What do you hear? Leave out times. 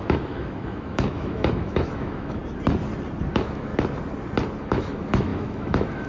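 Fireworks display.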